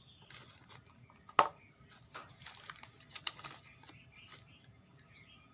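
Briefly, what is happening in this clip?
A small hand trowel scraping and scooping a soil, cow-dung manure and sand mix from a metal basin into black polythene nursery bags: gritty scrapes, soil pouring and the plastic bags crinkling, with a few sharp clicks.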